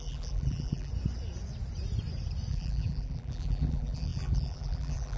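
Wind buffeting the microphone as a steady low rumble, with faint high chirping over it, strongest at the start and again near the end.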